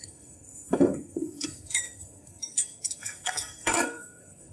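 Steel wrenches clinking and clattering against the metal parts of a forklift's steering column. It is a run of irregular, sharp metallic clinks starting about a second in, some with a short ring, and the loudest comes near the end.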